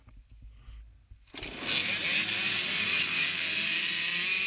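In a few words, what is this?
motocross bikes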